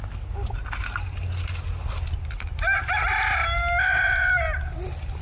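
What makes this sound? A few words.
rooster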